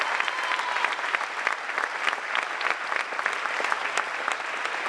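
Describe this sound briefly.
Large audience applauding steadily, a dense, even patter of many hands clapping.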